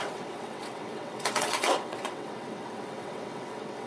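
A Juki TL98Q straight-stitch sewing machine's rapid stitching stops just after the start. About one and a half seconds in comes a short cluster of clicks with one sharp knock, as the sewn patches are freed from the presser foot and taken off the machine.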